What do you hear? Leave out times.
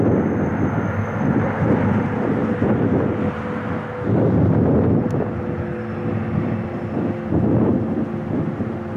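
Airbus A340 jet engines on the runway: a long, loud rumble of engine noise with wind buffeting the microphone as the four-engine airliner lands and rolls out.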